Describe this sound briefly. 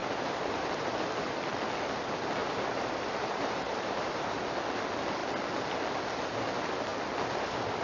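Steady rain, an even hiss with no breaks or changes in level.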